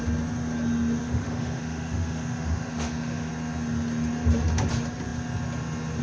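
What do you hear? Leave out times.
Komatsu 901XC forest harvester's engine and hydraulics running with a steady drone and hum, heard from inside the cab, while the harvester head grips and processes a birch stem, with scattered sharp knocks and clicks from the head.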